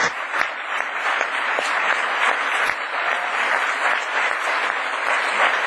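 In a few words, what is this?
applause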